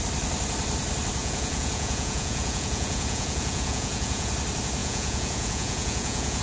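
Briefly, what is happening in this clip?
A sawmill engine running steadily at an even idle, with no change in speed or load.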